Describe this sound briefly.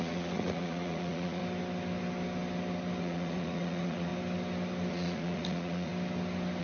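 Cafelffe EM653-3C espresso machine's pump humming steadily as it pushes water through the coffee puck, pulling a double shot.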